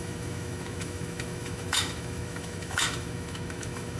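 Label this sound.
knife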